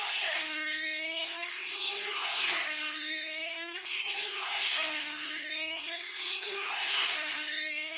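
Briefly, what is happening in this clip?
Open Rat control-line racing model's two-stroke engine screaming at full speed as the plane circles.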